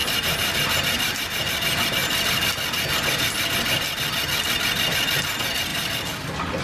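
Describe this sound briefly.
A metal lathe turning down the ring lands of a hit-and-miss engine piston: a steady scraping cut with a faint high whine and a fast, even ticking from the running machinery.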